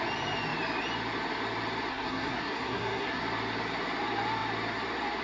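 Diesel engines of an Eicher 548 and a John Deere tractor running hard under load, pulling against each other in a tug of war. The engine noise is loud and steady, with a low throb pulsing about twice a second.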